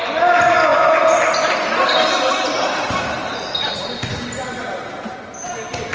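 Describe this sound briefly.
Basketball being dribbled on a hardwood court, with repeated ball bounces and players' and coaches' shouts echoing in a large sports hall.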